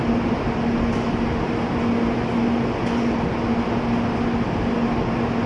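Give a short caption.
N700A Shinkansen standing at the platform with its onboard equipment running: a steady hum and whir with a constant low drone, unchanging throughout.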